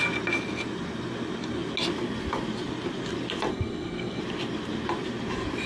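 A few short, sharp plastic clicks and taps as a chip-reading clip is pressed and seated onto a small circuit board, the loudest about two seconds in, over a steady low background hum.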